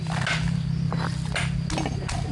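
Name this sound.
mortar and pestle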